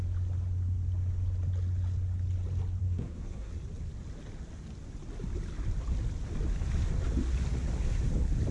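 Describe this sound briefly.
Wind rumbling on the microphone over water lapping at the shore.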